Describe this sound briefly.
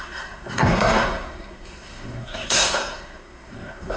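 Wooden pieces knocked and slid on a hardwood workbench top as a planing stop is repositioned and a thin board is laid against it.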